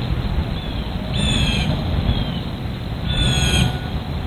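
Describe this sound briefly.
A bird calling.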